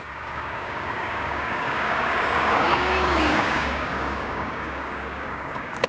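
A car passing by on the street: its road noise swells over a couple of seconds, peaks near the middle, then fades away. Sharp ticks, like footsteps on the pavement, at the start and near the end.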